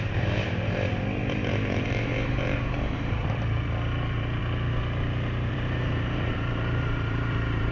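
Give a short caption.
ATV engine, a Suzuki KingQuad 750's single-cylinder four-stroke, running steadily while riding.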